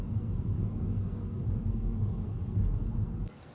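A car driving along a road, heard from inside the cabin: a steady low rumble of engine and tyre noise that cuts off suddenly about three and a half seconds in.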